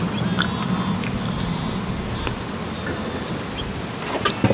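A low, steady background murmur, then a few sharp knocks in quick succession near the end.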